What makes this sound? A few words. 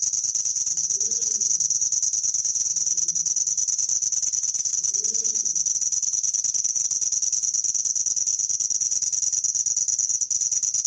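insect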